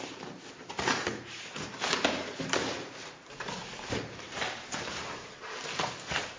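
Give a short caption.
Scissors cutting through packing tape on a cardboard box, with irregular snips, scrapes and thuds as the box is shifted on the table and its cardboard flaps are pulled open.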